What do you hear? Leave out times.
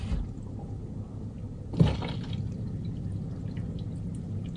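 Bosch dishwasher running early in its Pots and Pans 70°C programme.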